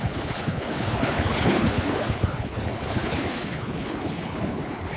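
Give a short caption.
Small waves breaking and washing up on a sandy beach.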